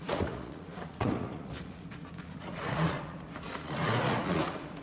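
Cardboard boxes being handled and opened in a pickup bed: a sharp knock about a second in, then scraping and rustling of cardboard twice.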